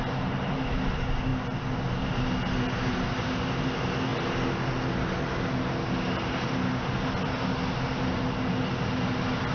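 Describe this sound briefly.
Claas Lexion combine harvesters at work in a grain crop: a steady drone of the engine and threshing gear, with a few steady engine tones.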